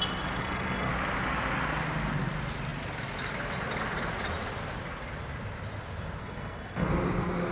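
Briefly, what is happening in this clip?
Road traffic: vehicles passing by, their noise swelling and fading several times over a steady hum of traffic.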